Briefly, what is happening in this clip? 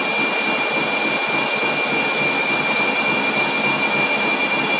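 Heavy lathe turning a large forged metal wheel blank, the cutting tool peeling off chips with a steady grinding noise and a high whine.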